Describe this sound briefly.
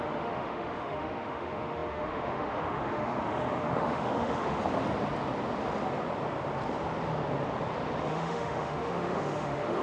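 City street traffic.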